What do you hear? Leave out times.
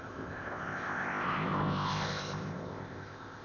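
A motor passing by.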